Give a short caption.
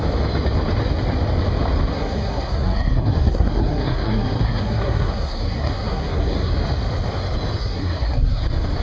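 Circus train's passenger cars and trailer-laden flatcars rolling past at close range: a steady loud rumble and clatter of steel wheels on the rails.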